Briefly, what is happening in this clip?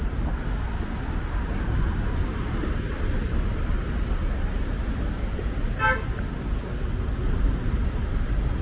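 Steady street traffic rumble.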